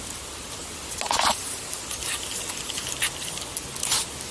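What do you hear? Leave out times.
Scattered clicks, taps and rustles of a spinning rod and reel being handled.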